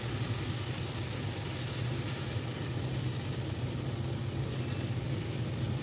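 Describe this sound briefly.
Cauliflower and potato pieces sizzling in oil and masala in a kadhai while being stirred and turned with a wooden spatula. A steady low hum runs underneath.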